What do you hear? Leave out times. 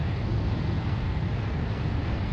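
BRM Citius ultralight's engine and propeller running steadily in flight, under a heavy, even rush of wind over the microphone.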